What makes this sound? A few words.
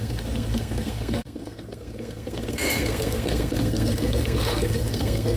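boiling water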